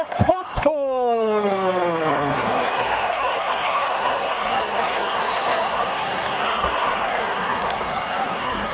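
Arena crowd cheering and applauding the announced winner of a boxing match. This follows the ring announcer's drawn-out call of the winner's name, which slides down in pitch and fades out about two and a half seconds in.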